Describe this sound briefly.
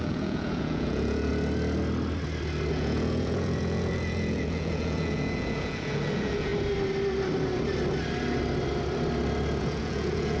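ATV (quad bike) engine running while the quad is ridden along a dirt trail, heard from the rider's seat. The engine note rises and falls a little with the throttle.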